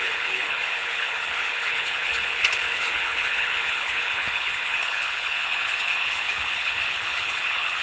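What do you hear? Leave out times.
HO scale Atlas Dash 8-40CW model locomotive and its train running along the shelf track: a steady whir.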